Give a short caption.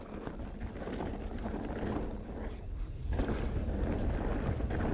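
Wind buffeting the microphone and the rumble and rattle of an Ibis Ripmo AF mountain bike rolling over dirt singletrack, steady throughout.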